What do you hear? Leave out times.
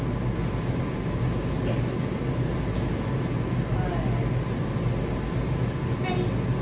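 Steady low hum of a large indoor room, with a few faint clicks.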